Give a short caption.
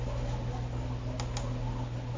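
A few isolated clicks of a computer mouse.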